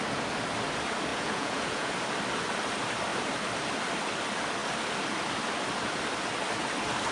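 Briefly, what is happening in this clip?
Small rocky stream running and splashing over stones in a steady rush of water.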